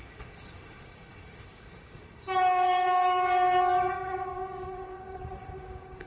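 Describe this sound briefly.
Departing passenger train rolling away over the track, its wheel noise slowly fading with a few rail clicks.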